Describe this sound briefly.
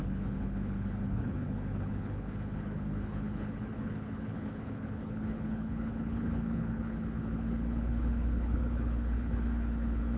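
Car driving along: a steady low engine hum with road and tyre noise, the engine note drifting slightly up and down.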